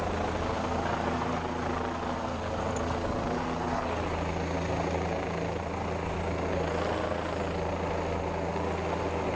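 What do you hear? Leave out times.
Rescue helicopter hovering overhead, its rotor and engine running steadily with a deep rhythmic throb, heard from close beneath on the long line.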